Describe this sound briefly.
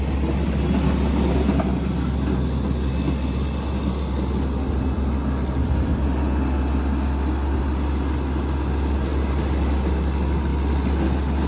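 Caterpillar 120K motor grader's diesel engine running close by with a steady low drone.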